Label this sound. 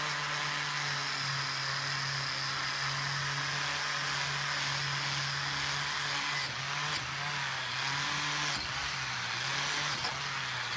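wire brush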